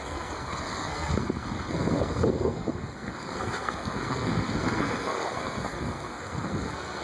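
Wind rumbling and buffeting on the microphone over choppy lake water, with small waves lapping; the gusts are strongest about two seconds in.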